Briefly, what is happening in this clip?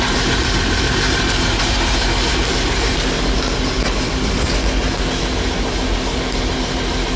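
Volkswagen Touareg engine idling steadily, with a few light clicks from hands working the seat and door trim.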